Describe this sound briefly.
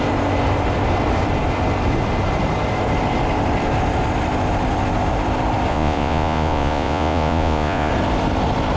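Honda Monkey's 124 cc single-cylinder engine running at cruising speed, with wind rushing past.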